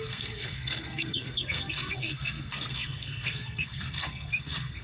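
Hens and young chickens foraging and calling: soft low clucks mixed with many short, high peeps scattered throughout, over a steady low hum.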